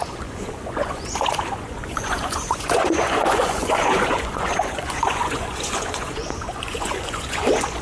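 Water sloshing and trickling, with many small knocks and clicks scattered through it.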